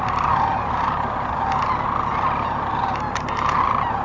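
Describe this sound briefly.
A large flock of sandhill cranes calling together: a continuous chorus of many overlapping rolling, bugling calls, over a low steady rumble.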